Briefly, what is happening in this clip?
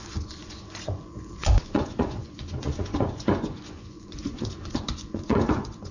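Gloved hands kneading seasoned ground beef in a stainless steel bowl, with wet, sticky mixing noises and light clicks against the bowl.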